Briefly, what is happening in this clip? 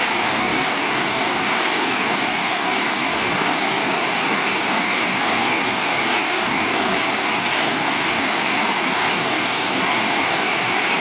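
Small weir waterfall pouring into a pool: a steady, unbroken rush of falling water.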